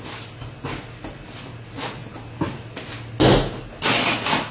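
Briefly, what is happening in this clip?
Dough being kneaded by hand on a wooden board: soft pressing and rubbing.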